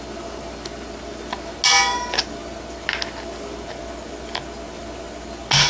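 Spool pin pliers squeezing the pin out of a Daiwa Alphas SV reel spool: a few sharp metallic clicks, each with a short ring, the loudest about one and a half seconds in and again near the end, with lighter ticks between.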